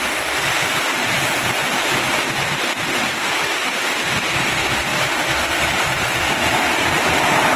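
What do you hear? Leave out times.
Steady heavy rain, a continuous hiss, with a low rumble of road traffic passing now and then.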